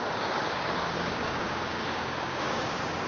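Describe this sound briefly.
Steady road traffic noise from cars and buses moving along a busy multi-lane city avenue.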